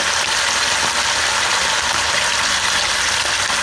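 Whole squid sizzling in hot oil in a frying pan: a steady hiss with small scattered crackles.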